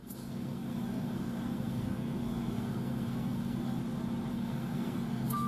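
Steady low mechanical hum, with a faint click near the start. Near the end a steady pure tone begins.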